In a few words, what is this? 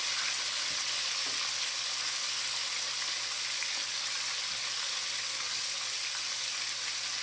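deep frying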